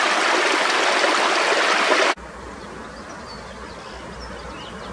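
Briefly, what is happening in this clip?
Small mountain stream rushing and splashing over rocks and little cascades, a steady rush of water.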